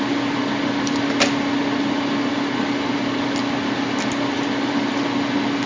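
Steady low machine hum over a hiss, with a few faint short ticks.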